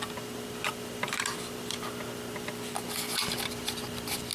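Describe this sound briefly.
Scattered small clicks and scrapes of a laptop hard drive being worked out of its caddy by hand.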